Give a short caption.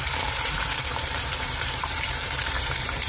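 Breadcrumb-coated chicken pieces deep-frying in hot oil in a frying pan: a steady sizzle full of small crackles and pops, with a fork now and then turning the pieces.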